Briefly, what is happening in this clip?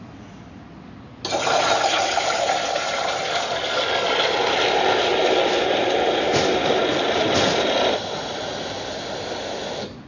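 Scrægg steam egg scrambler jetting steam through its wand into a cup of egg, cooking it into fluffy scrambled egg.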